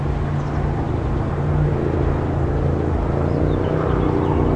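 Airbus A350's twin Rolls-Royce Trent XWB turbofans passing overhead on landing approach: a steady low jet rumble with a humming layer of engine tones that grows gradually louder.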